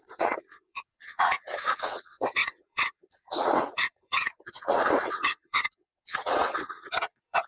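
A person slurping ramen noodles, four long loud slurps about a second and a half apart, with short wet smacking sounds between them.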